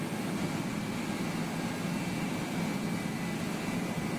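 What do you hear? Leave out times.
Helicopter engine and rotor noise heard from inside the cabin in flight: a loud, steady drone with a faint thin whine above it.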